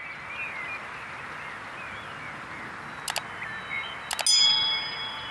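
Rural outdoor ambience: a steady background hiss with birds chirping. Two short clicks come a little past halfway, then a few more clicks and a metallic ding that rings out and fades over about a second.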